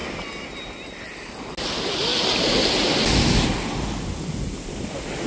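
Sea waves breaking and washing up a sandy beach, a steady surf wash that gets louder about one and a half seconds in.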